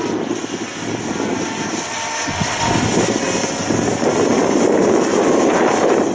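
Electric motors and propellers of a radio-controlled Cessna 336 Skymaster model on its landing approach, a thin whine that rises and falls in pitch with the throttle. Wind buffeting the microphone grows louder in the second half.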